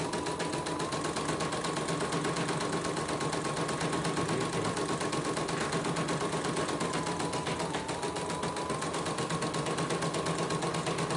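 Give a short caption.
CNY portable embroidery machine stitching at speed.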